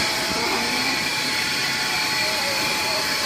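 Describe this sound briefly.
Automatic car wash dryer blowers running, a steady rush of air.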